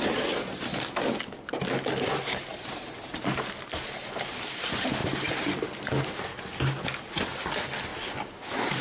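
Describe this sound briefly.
A knife slitting the packing tape on a cardboard box, with tape ripping, cardboard scraping and the flaps being pulled open: irregular scratches, rasps and knocks.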